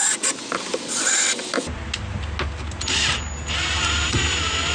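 A few clicks and knocks, then a small electric motor whirring steadily, starting about three seconds in, with a low hum beneath it.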